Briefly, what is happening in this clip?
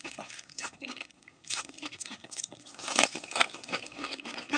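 Close-miked crunching and chewing of crisp fried food with a crunchy red crumb coating, dense crisp crunches with every bite and chew.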